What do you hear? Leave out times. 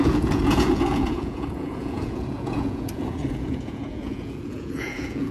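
A large vehicle on a gravel road, engine and tyres rumbling.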